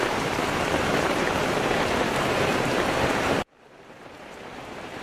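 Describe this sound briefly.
Steady rain falling, an even hiss with no distinct drops standing out.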